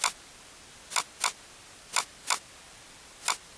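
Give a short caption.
Computer mouse button clicking: eight sharp clicks, some in quick pairs, as the desktop is right-clicked and Refresh is chosen from the menu.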